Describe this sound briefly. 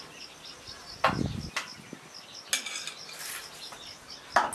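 Kitchenware being handled: scattered knocks and clinks of an enamel bowl and metal pot on a wood stove.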